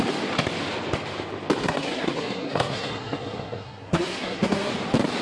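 Aerial firework shells bursting in quick succession: a dozen or more sharp bangs over continuous crackling, easing briefly before a fresh loud bang about four seconds in.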